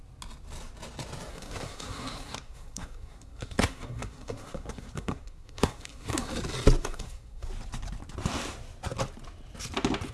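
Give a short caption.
Unboxing a cardboard shipping box: packing tape slit with a box cutter, cardboard flaps folded open and the boxed product slid out, heard as irregular scraping, rustling and knocks of cardboard.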